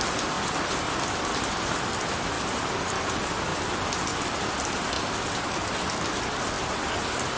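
Steady rain falling, an even hiss with faint scattered ticks of single drops.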